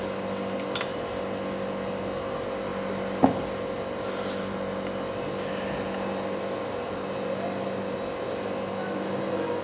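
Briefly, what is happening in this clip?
Hands rubbing and turning chicken pieces in dry flour in a steel bowl, a soft rustle over a steady background hum.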